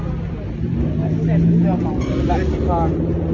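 A vehicle engine running close by, swelling for a second or so partway through, under the faint talk of people standing around.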